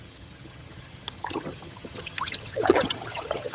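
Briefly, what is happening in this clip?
Water splashing and sloshing as a Labrador retriever puppy is set down in a river and paddles away.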